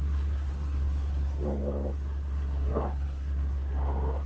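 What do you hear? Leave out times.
A vehicle engine running steadily with a low rumble, its pitch shifting slightly a couple of times, with a few short louder sounds over it.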